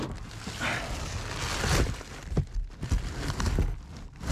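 Rummaging through rubbish inside a dumpster: cardboard, plastic sheeting and debris rustling and scraping, with a few short knocks.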